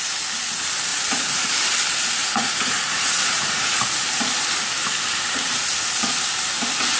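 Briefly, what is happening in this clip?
Broccoli and carrots sizzling in butter in a stainless steel pan while being stirred with a wooden spatula.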